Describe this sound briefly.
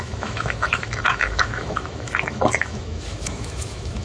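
A pug chewing and licking up pieces of a homemade dog-safe baked chicken treat.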